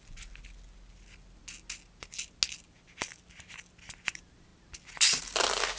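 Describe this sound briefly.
Tiny glass pixie crystals rattling and sliding in a plastic triangle gem tray, with fingernails clicking against the plastic.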